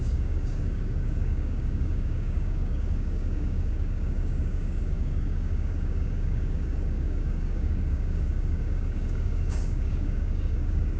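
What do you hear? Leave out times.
Steady low rumble of a double-decker bus's engine and road noise, heard from inside on the upper deck, with a few faint ticks.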